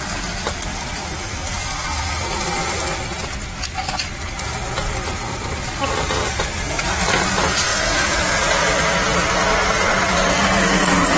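Märklin Z scale BR 212 model diesel locomotive running along the track: a faint steady whir of its small electric motor and wheels on the rails, growing louder from about halfway through, with a few light clicks.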